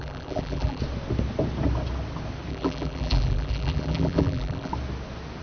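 A canoe being poled through a shallow rocky riffle: scattered knocks and clicks from the wooden pole striking stones and the hull, over the rush of running water. The sharpest knock comes about three seconds in.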